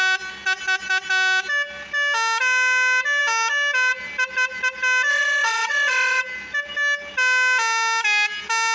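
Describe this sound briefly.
Basuri telolet horn playing a loud, fast tune: a run of stepping notes, some short and clipped and some held, with brief breaks between phrases.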